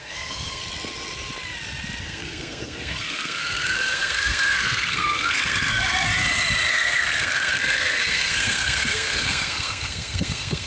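Electric RC trucks running through sand: a motor-and-gear whine that rises and falls in pitch with the throttle. It is loudest in the middle and fades out, with a few low thumps near the end.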